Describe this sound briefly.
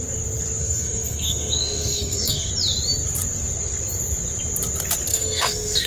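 A steady, high-pitched insect trill, with many short bird chirps scattered through it.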